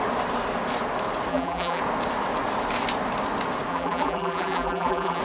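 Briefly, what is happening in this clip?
Plastic pony beads of a peyote-stitch kandi panel clicking lightly as the panel is handled and string ends are worked and tied off, a dozen or so scattered small clicks over a steady background hiss.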